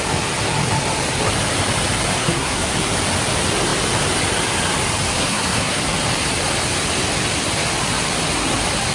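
Steady rushing of a large indoor waterfall, an even wash of falling water that fills the space under the glass dome.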